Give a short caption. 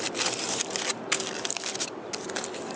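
Aluminium foil wrapper crinkling and crackling as it is pulled open by hand, in irregular bursts of sharp crackles.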